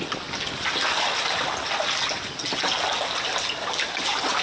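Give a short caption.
Kayak paddling on calm water: water trickling and dripping off the paddle blades, with small irregular splashes as the blades dip in.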